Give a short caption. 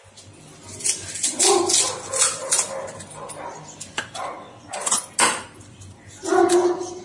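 Crisp fried puri shells crackling and snapping as fingers break them open and stuff them with potato filling. Three short pitched calls come in between.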